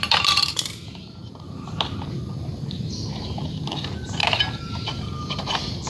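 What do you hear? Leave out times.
Irregular small clicks, taps and scrapes of a thin metal rod working at a plastic toy car's battery compartment, with the batteries clicking against the plastic and each other as they come out.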